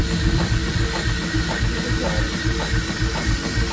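Antique coal- and wood-fired steam traction engine running with its flywheel turning, giving an even mechanical beat about four times a second.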